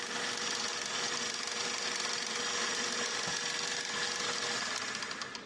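Small milling machine's spindle and drive running steadily, spinning an edge finder, with a steady whine over the motor noise. The sound falls away near the end.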